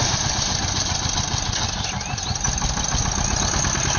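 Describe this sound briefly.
Single-cylinder 12 hp Changchai diesel engine of a Dongfeng walk-behind power tiller chugging steadily while its rotary blades churn through flooded paddy mud.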